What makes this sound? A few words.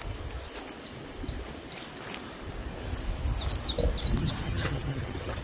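bird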